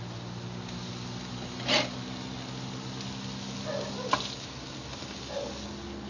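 Metal spatula scraping and knocking against a cast-iron grill grate as patties are flipped, a few short scrapes and clacks with the loudest about one and a half seconds in, over a steady low hum.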